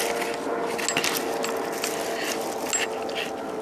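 Handling noise as the camera is bumped and swung: rustling with two sharp clicks, over a faint steady hum.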